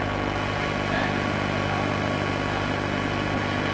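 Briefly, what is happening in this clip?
A steady hum and hiss with no distinct sound standing out, typical of an old home camcorder's own recording noise.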